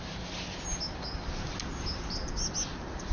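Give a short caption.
Small birds chirping in short repeated high calls over a steady low outdoor rumble, with a few sharp clicks.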